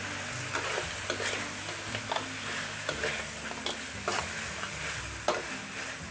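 Metal spatula scraping and knocking against a wok as crab pieces and onion are stir-fried, with irregular clanks about once or twice a second over a steady sizzle of hot oil.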